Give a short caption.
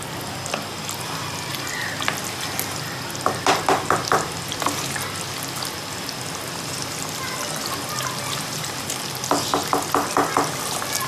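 Wooden spatula stirring chicken karahi in a non-stick karahi, with a steady cooking noise from the simmering gravy.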